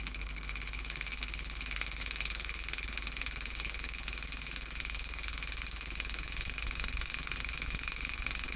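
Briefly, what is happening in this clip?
Homemade motor-driven hand engraving machine hammering a 98-degree carbide graver into 304 stainless steel, a dense high buzz of fast strikes.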